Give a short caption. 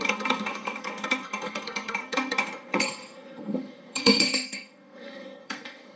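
Melted glycerin soap base being stirred, the utensil clinking rapidly and steadily against the sides of the container.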